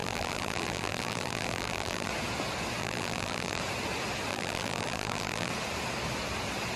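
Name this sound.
river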